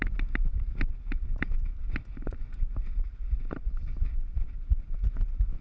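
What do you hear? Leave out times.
Mountain bike rolling fast over rough gravel and rock singletrack, with irregular clicks and clatters as the bike rattles over bumps and stones. A steady low wind rumble sounds on the microphone.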